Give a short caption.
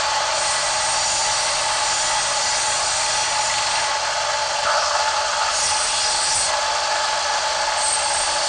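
Small benchtop combination belt and disc sander grinding rust off a steel sickle blade on its sanding belt.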